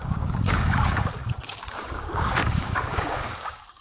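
Wind buffeting the microphone over choppy sea water washing against a small outrigger fishing boat. The low rumble swells and fades in gusts and drops away briefly near the end.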